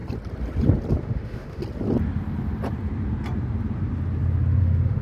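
Wind buffeting a phone microphone on a riverside quay above choppy river water, with a few gusty bumps and a low rumble that builds over the last two seconds.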